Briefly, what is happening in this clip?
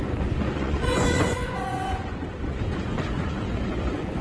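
Train carrying passengers behind Class 31 diesel locomotive 31128, running steadily along the line with continuous wheel and engine noise.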